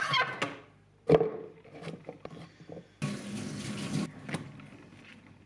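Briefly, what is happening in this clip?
Kitchen knife chopping carrots and kale on a wooden cutting board: irregular knocks, some in quick runs, with vegetables set into a plastic blender cup.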